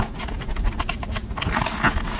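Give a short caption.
Hobby knife blade cutting a clear plastic blister pack away from its cardboard card: an uneven run of small scratches, clicks and crackles of the plastic.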